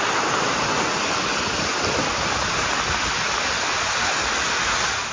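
Sea surf washing onto a sandy beach, a steady hiss with some wind, fading out at the end.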